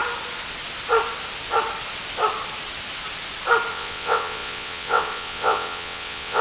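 Jämthund (Swedish elkhound) giving stand barks, baying a moose it is holding at bay. Nine faint single barks come at an uneven pace of roughly one a second.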